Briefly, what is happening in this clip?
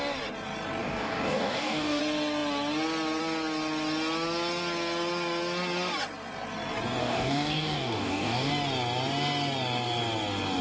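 Chainsaw cutting through the thick trunk of a fallen tree, its engine pitch sagging and recovering as the chain bites into the wood.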